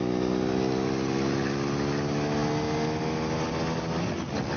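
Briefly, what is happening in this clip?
KTM RC390's single-cylinder engine heard on board at speed, its pitch rising and falling with throttle and gear changes, over a steady rush of wind noise.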